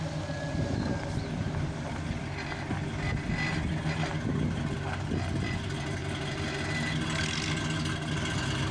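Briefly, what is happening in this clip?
Chevrolet 6.0L V8 gas engine of a 2010 Silverado 2500HD pickup running steadily, with a few short knocks scattered through it.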